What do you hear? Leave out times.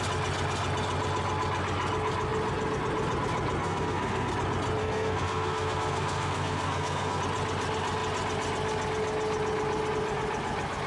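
Farmall 706 tractor engine idling steadily.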